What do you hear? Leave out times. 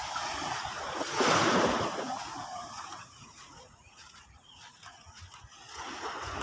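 Small waves breaking and washing up a sandy shore, the surf swelling and fading.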